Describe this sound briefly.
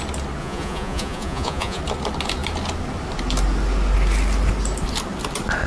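Computer keyboard typing: a run of irregular key clicks.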